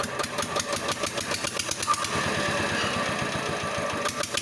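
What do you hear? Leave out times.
Small generator engine starting up.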